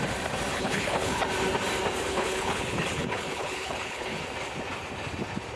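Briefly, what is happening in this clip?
Freight cars (covered hoppers and steel coil cars) rolling past at track speed, their wheels clattering on the rails with a few ringing squeal tones.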